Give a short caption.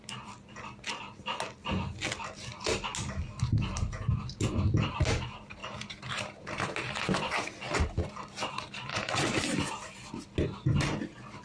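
Small cardboard parcel wrapped in plastic tape being cut with scissors and torn open by hand: a run of sharp clicks, crinkles and tearing.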